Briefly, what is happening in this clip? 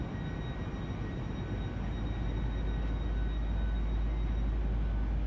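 Lumo Class 803 electric train standing at the platform, giving a steady hum with faint high-pitched whines from its onboard equipment.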